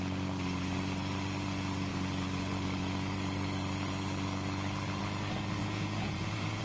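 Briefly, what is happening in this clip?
Portable fire pump's engine running hard at high revs as it pumps water from the tank into the attack hoses.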